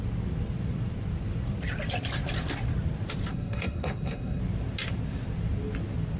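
A short run of light clicks and taps from handling objects, between about one and a half and four and a half seconds in, over a low steady hum.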